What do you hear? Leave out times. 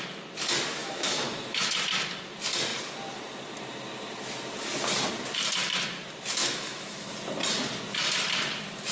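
Semi-automatic carton stitching machine running, its stitching head clacking in quick runs of strokes as it drives wire stitches into corrugated cardboard boxes, over the steady hum of its motor.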